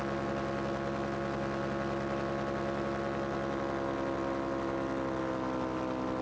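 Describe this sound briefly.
Paramotor engine and propeller running steadily in flight.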